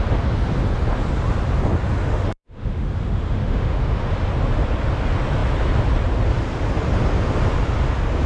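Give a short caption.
Strong wind buffeting the microphone over the steady roar of rough sea surf.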